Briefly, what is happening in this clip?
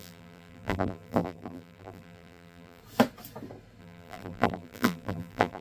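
Kitchen knife cutting through a large overgrown zucchini and knocking on the cutting board, with the heavy squash shifted and set down on the board: scattered sharp knocks at uneven intervals.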